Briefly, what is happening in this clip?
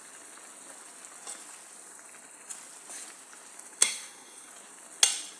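Stir-fry vegetables sizzling steadily in sauce in a pan.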